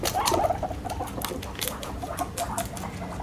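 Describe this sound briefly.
Guinea pigs munching lettuce: quick, irregular crunching clicks of their chewing.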